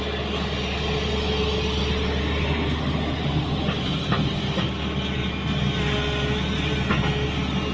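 SANY crawler excavator's diesel engine running steadily under load, with a strong low hum and a steady higher tone from the machine as the arm and bucket work. A few sharp knocks of stone and steel come about halfway through and again near the end.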